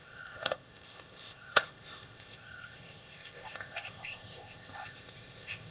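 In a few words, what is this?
peafowl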